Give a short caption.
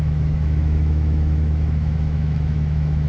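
Honda Accord with a freshly welded custom exhaust, heard from inside the cabin while cruising at a steady speed: a steady low engine drone with no revving or gear changes. The owner finds the new exhaust not very droney and pretty quiet.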